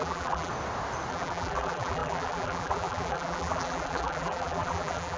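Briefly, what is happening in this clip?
Steady outdoor background noise, a constant even hiss, with faint high-pitched chirps now and then.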